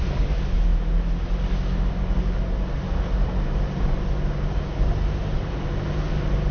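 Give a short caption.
A car driving slowly along a rough dirt track: steady engine hum under a continuous low rumble from the tyres on the gravel.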